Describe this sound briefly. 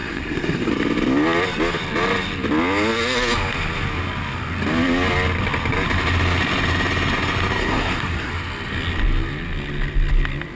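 Dirt bike engine heard from the rider's helmet, revving hard and dropping off again and again as the throttle is worked through the turns and straights of a motocross track, the pitch climbing and falling in repeated sweeps, with wind rushing over the helmet.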